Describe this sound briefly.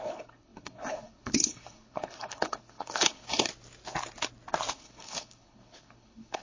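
A trading-card hobby box being opened by hand and its wrapped card packs pulled out and handled, with irregular bursts of crinkling and tearing from the packaging.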